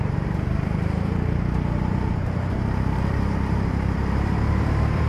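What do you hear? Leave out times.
Small petrol go-kart engine running loud and close, its note rising and falling as the kart speeds up and slows through the laps, with a few brief high squeals along the way.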